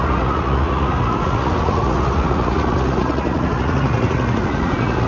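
Military helicopter flying low overhead: steady rotor and engine noise, with a turbine whine that glides in pitch as it passes.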